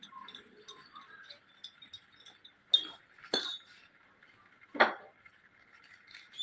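Small birds on a corrugated metal roof: sharp taps and clinks on the sheet metal, with three louder knocks about three, three and a half and five seconds in. Near the end a run of four or five quick, falling bird calls.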